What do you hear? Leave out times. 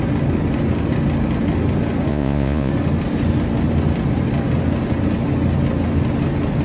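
Steady low rumble and hum of a supermarket aisle.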